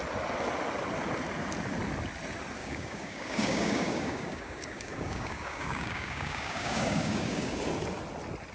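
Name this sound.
sea waves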